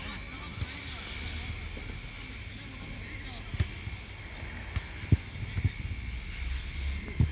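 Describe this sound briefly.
Footballs being kicked on a grass pitch, frequent short sharp thuds scattered irregularly, with players' voices calling out across the field.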